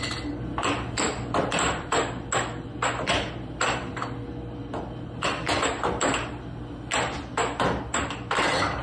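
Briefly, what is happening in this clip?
Air hockey puck and plastic mallets clacking in quick rallies of sharp hits and rebounds off the table's rails.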